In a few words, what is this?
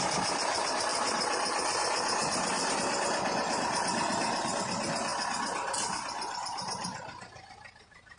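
tractor engine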